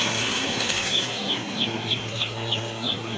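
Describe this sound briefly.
A poultry house full of young chicks peeping.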